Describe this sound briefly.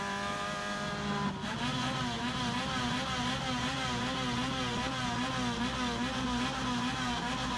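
Race car engine heard from inside the cockpit, running hard around the circuit.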